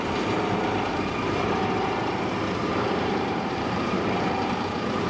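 Plastic film washing line machinery running, a steady mechanical hum with a faint whine.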